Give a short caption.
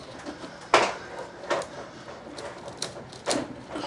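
Nylon fish tape being pushed by hand into a conduit.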